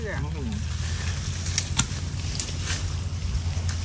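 Dry brush and fine-mesh netting rustling, with a few sharp twig snaps and clicks about halfway through as the net is laid around a pile of cut branches, over a steady low rumble. A brief voice sounds near the start.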